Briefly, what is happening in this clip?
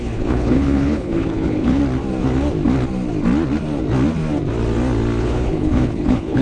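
Yamaha YFZ450R's single-cylinder four-stroke engine being ridden hard on and off the throttle, its pitch rising and falling again and again; the engine is new and being broken in.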